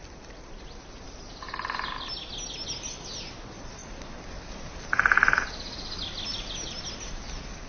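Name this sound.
frog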